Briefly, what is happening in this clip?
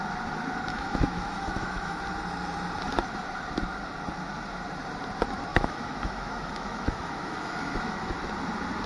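Rental kart running at racing speed, heard on board.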